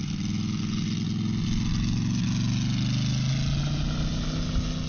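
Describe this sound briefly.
Large RC Yak-11's Moki 250 radial engine opening up for the takeoff run.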